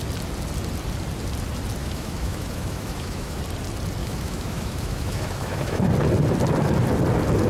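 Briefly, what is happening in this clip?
Steady heavy rain with thunder.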